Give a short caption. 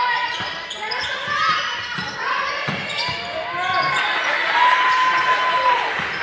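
Basketball dribbled on a hardwood court during a game, with players' shoes and voices calling out in a large echoing sports hall.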